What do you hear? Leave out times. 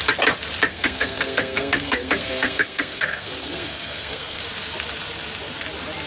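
Metal ladle clanking and scraping against a wok during stir-frying, with food sizzling.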